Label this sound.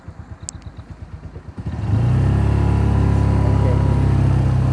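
motorcycle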